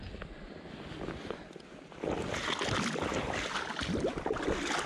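Wading boots splashing through shallow river water, irregular sloshing steps that grow louder about two seconds in, over a soft steady rush of flowing water.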